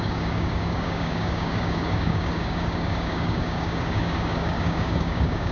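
Semi truck's diesel engine idling: a steady low drone with a constant hum.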